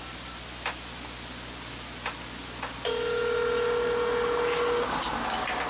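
A smartphone on speaker plays the ringback tone of an outgoing call: one steady ring lasting about two seconds, starting about halfway through. Before it come a couple of light clicks.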